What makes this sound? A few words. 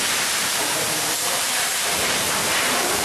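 air hiss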